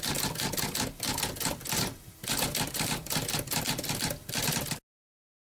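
Typewriter keys struck in a rapid run of sharp clicks, with a short pause about two seconds in; the typing stops a little after four and a half seconds in.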